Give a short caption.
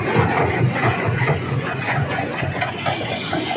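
Stone crusher running: a steady low machine hum under a dense, irregular clatter of rock being broken and knocking about.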